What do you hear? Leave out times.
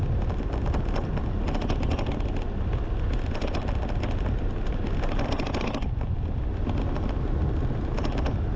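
Wind buffeting the microphone over a steady low rumble of vehicle travel, with rapid crackling pops throughout.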